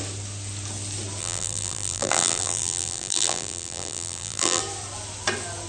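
Metal spatula stirring beef in a curry sauce in a frying pan, scraping and knocking against the pan about five times, the loudest about four and a half seconds in, over a faint sizzle from the pan.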